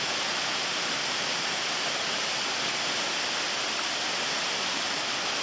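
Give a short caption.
Steady rush of running water from a stream and waterfall.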